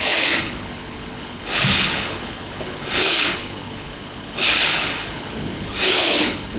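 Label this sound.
breathing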